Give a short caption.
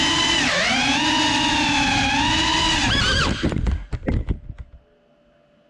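Brushless motors and ducted 3.5-inch propellers of a GEPRC Cinelog 35 cinewhoop whining, the pitch rising and falling with throttle.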